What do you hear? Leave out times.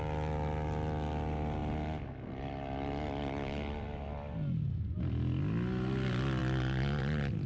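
Sport ATV engines revving hard on sand-dune climbs, the pitch rising and falling with throttle and gear changes. The sound changes abruptly a few times.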